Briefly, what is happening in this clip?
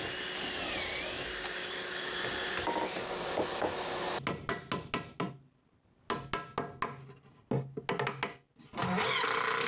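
Cordless drill boring pocket holes through a Kreg K4 pocket-hole jig, its motor whine wavering in pitch.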